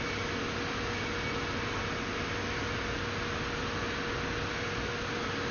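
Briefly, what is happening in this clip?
Steady drone of running machinery, an even rushing noise with a constant hum tone and no change or break.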